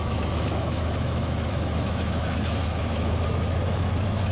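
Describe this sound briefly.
Caterpillar 14H motor grader's diesel engine running steadily under load as the grader works its blade across the dirt.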